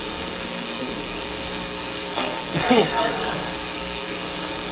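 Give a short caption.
Steady electrical mains hum over a quiet stage.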